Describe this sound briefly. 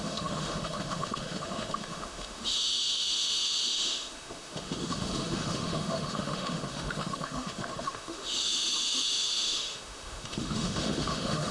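Scuba diver breathing through a regulator.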